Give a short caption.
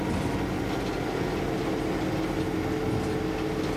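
Inside the cab of an EMD FP7 diesel locomotive under way: its 567 two-stroke diesel runs steadily over the noise of the wheels on the rails.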